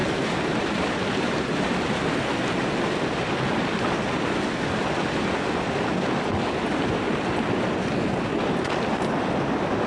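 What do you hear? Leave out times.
Steady rushing and splashing of open water churning up white against the edge of the ice.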